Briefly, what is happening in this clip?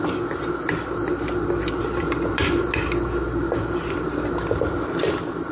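Wooden spoon stirring chicken pieces in a watery tomato broth in an aluminium pressure-cooker pot: wet sloshing with several sharp knocks of the spoon against the pot.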